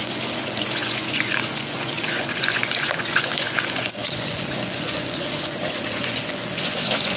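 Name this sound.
running water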